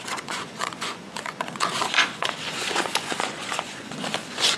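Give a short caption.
Scissors snipping through thick embossed wallpaper, with the paper crinkling and rustling as it is turned between cuts.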